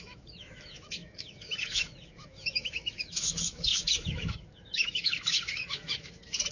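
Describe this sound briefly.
A small flock of budgerigars and zebra finches chirping in quick, overlapping bursts, with a few low thumps.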